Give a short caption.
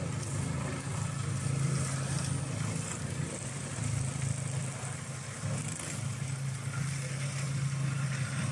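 Tractor engine running under load while it drives a forestry mulcher, whose rotor shreds brush and saplings.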